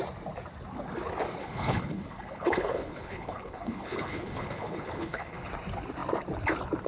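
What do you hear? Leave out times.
Sea water lapping among concrete breakwater blocks, with wind on the microphone and a few short knocks and rustles of handling.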